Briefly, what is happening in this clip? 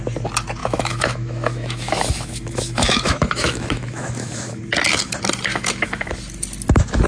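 Hard plastic toy dentist-set pieces being handled on a wooden tabletop: scattered sharp clicks, taps and crinkly scrapes as the parts are picked up, set down and a snap-lid plastic retainer case is pressed and opened. A low steady hum runs underneath.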